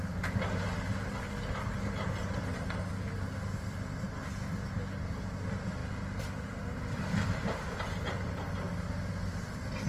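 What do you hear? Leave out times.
Long-reach demolition excavator's diesel engine running steadily as it works, with occasional knocks and clatters of debris being pulled down.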